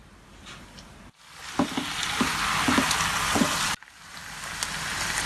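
Wontons, greens and meatballs stir-frying in a pan, sizzling steadily, with a handful of sharp knocks from the wooden spatula against the pan. The frying starts suddenly about a second in and continues across two cuts, quieter in the last part.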